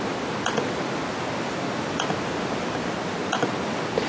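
Three faint computer mouse clicks, spaced a second or more apart, over near silence.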